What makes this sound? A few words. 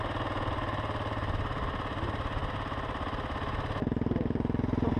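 motorcycle engine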